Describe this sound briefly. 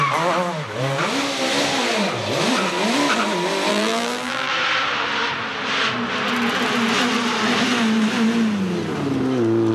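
Rally cars, among them a Mitsubishi Lancer Evolution WRC, passing one after another at speed. Their turbocharged four-cylinder engines rev up and down through gear changes, the pitch rising and falling again and again.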